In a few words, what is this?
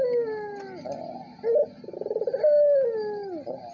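dove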